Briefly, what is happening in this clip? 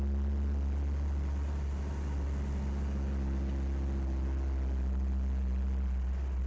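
Vehicle engine running under way, heard loud and heavy in the low end from inside the cab, its drone shifting in pitch with speed.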